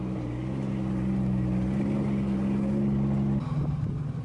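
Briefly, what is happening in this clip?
Pickup truck engine pulling under load as the truck drives across sand dunes, heard from inside the cab with wind on the microphone.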